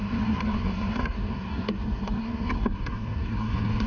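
Cars driving slowly through a flooded street: engines running under a steady low rumble and water washing around the tyres, with scattered sharp ticks throughout.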